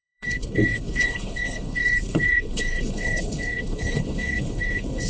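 A car's warning chime beeping steadily, about two and a half short high beeps a second, over the low rumble of the car's engine and road noise.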